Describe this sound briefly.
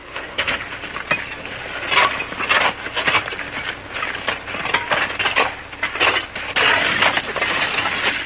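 Irregular knocks, chops and scrapes of hand tools (axes, picks and shovels) cutting wood and digging into earth and rock, from several workers at once.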